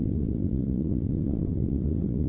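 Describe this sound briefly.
Steady low drone of jet engines and rushing air heard inside the passenger cabin of a WestJet Boeing 737 climbing after takeoff.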